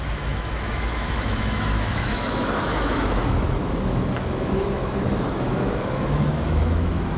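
Road traffic: motor vehicles passing, one swelling and fading about three seconds in, with a low engine hum near the end.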